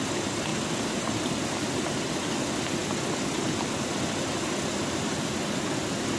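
A steady low rushing noise, with a few faint clicks of a metal spoon stirring batter in a ceramic bowl.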